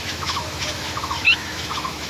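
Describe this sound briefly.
Birds calling.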